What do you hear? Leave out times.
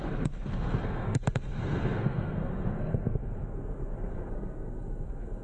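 Piromax Titanium Salute firework battery firing.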